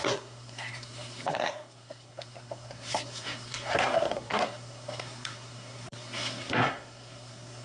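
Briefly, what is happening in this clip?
A power tool driving a 13 mm socket, spinning a bolt loose: a short burst.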